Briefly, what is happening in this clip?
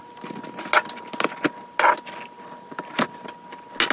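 Hands working an old walrus-leather doctor's bag and its metal frame: irregular sharp clicks and clinks of metal among rustling and crinkling of the old leather.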